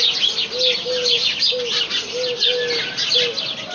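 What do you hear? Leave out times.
Outdoor birds chirping and twittering densely.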